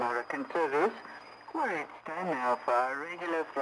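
A voice heard in a Radio Berlin International shortwave broadcast, with the narrow, thin sound of shortwave reception. A faint steady high whistle runs under it.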